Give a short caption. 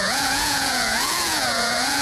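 GEPRC Cinelog 35 ducted cinewhoop FPV drone flying, its motors and propellers whining in pitch that swoops up and down constantly with the throttle.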